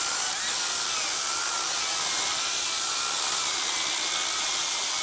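Makita 40Vmax cordless chainsaw cutting through a log, a steady hiss of chain in wood over an electric motor whine that wavers in pitch as the load changes.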